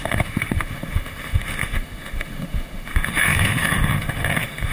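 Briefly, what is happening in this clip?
Wind buffeting and irregular rustling and knocking on a body-worn camera's microphone as the wearer walks through long grass.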